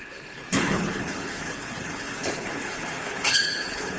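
Steady machinery noise from a factory workshop, starting abruptly under a second in, with a few light metal knocks.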